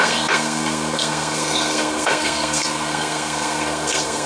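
A fork clicking against a plate: two sharp clinks right at the start and another a couple of seconds later, over a faint steady hum.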